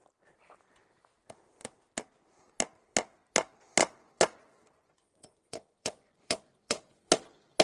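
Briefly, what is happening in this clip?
Hammer blows driving fence staples into a wooden fence post to fix the tensioned field fence wire.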